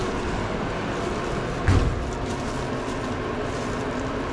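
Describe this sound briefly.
Sandwich-counter handling noises.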